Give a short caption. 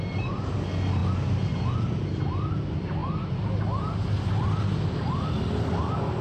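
A steady low motor hum.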